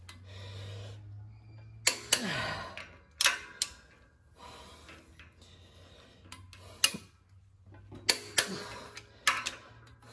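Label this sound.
torque wrench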